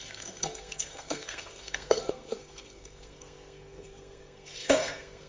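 Light clinks and scrapes of a mixer jar against a plastic sieve as thick blended carrot pulp is poured in, then two louder knocks of kitchenware near the end, about a second apart.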